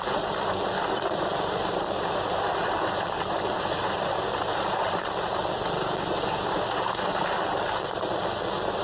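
Steady hiss of an old 1930s film soundtrack, with a few faint clicks and crackles.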